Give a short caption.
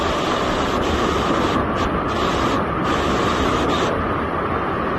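Muddy floodwater rushing past in a fast torrent, a loud steady rush of water.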